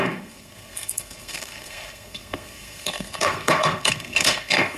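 A wooden dispatch box set down on a table with a thump, then a run of small metallic clicks and rattles as its lock and lid are worked open.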